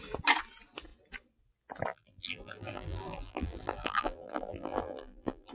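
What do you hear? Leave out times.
A man chewing close to a clip-on microphone as he eats cup ramen and spicy stir-fried pork.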